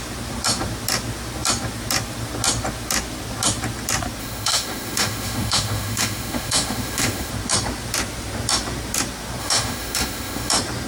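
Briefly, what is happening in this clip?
Wooden Magica gear clock ticking without its damping pads.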